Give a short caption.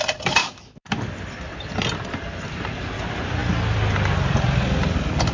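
A few sharp knocks of a knife cutting limes on a board.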